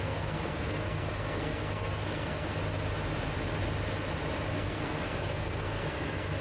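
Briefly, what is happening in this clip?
Diesel railcar engines idling while the trains stand at the platform: a steady, unchanging low throb with a constant engine hum.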